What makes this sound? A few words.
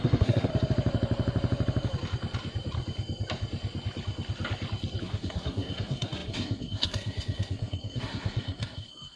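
engine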